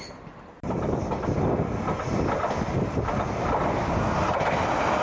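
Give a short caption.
A train running past on the line, its wheels clicking rapidly over the rail joints amid a steady rush of rail noise.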